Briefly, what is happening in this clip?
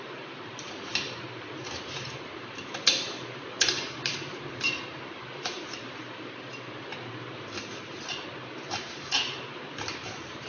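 Small knife chopping an onion in a stainless steel plate.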